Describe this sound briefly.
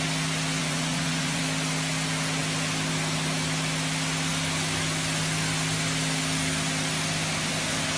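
Leisuwash 360 touchless car wash machine spraying high-pressure water over a car: a steady hiss of spray over the even hum of the machine's pump motor.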